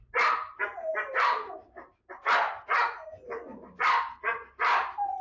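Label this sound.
dog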